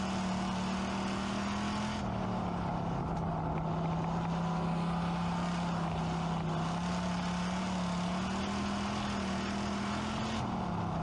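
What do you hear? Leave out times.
Pure stock dirt-track race car's engine heard from inside the cockpit at racing speed.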